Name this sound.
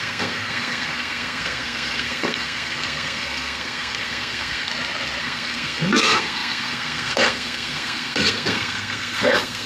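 stir-frying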